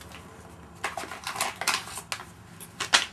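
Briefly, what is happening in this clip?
Packaging being handled while an iMac's accessories are lifted out of the box.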